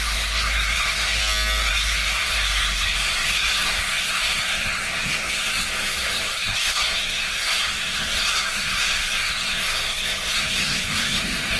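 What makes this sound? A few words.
electric shaver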